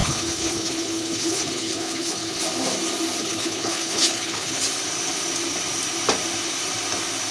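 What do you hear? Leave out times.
Steady hiss of lit gas stove burners and almond and coconut pieces frying lightly in ghee in a non-stick pan, with a few soft knocks of a silicone spatula stirring them.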